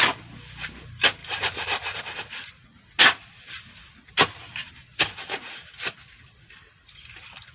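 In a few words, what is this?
shovel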